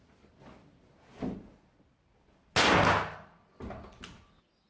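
One shot from a Ruger Super Redhawk .44 Magnum revolver with a 7.5-inch barrel, about three seconds in, the loud bang dying away over about a second. Two fainter sharp clicks follow about a second later.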